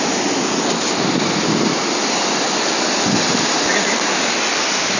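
Steady rushing of ocean surf breaking on a sandy beach.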